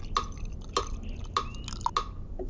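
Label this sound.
ticking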